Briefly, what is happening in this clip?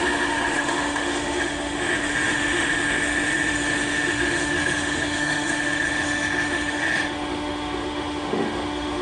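Vacuum pump running with a steady hum as it draws oil through a hose into a refrigeration compressor's sump.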